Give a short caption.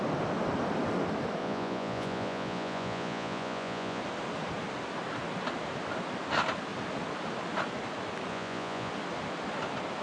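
Steady rushing of a river, with a few short sharp knocks.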